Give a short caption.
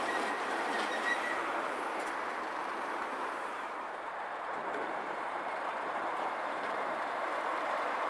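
A Class 33 and a Class 37 diesel locomotive working in multiple, their engines running as they pass along the track: a Sulzer eight-cylinder in the 33 and an English Electric V12 in the 37, with wheels clattering on the rail.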